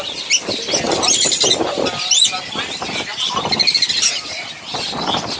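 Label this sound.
songbird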